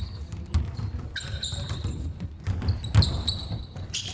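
Basketball being dribbled on a wooden gym floor, a run of uneven thuds, with short high squeaks of basketball shoes on the floor in between.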